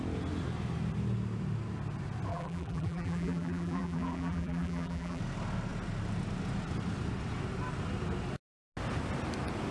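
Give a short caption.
Dense road traffic, mostly motorcycles and cars, passing close by.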